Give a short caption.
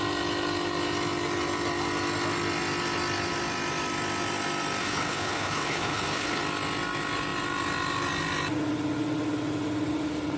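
Stone CNC sink cut-out machine running, its spindle driving a wheel around the cut-out edge of a stone countertop slab under water coolant: a steady mechanical whine with a hiss.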